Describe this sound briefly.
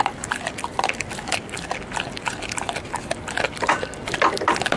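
Landseer Newfoundland puppy chewing and crunching a raw chicken leg, bones and all.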